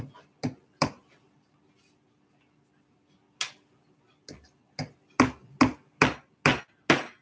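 Small claw hammer tapping a tiny nail into a wooden part: three light taps, a pause of a couple of seconds, then a steadier run of about eight taps, roughly two a second.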